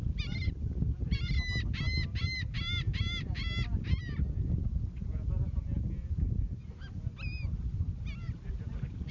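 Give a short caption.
Gulls calling in short, scattered cries.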